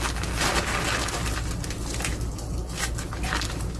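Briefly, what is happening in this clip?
Thin plastic bag crinkling and rustling in the hands as sliced cucumber and onion inside it are wrung to squeeze out their water, with scattered small crackles.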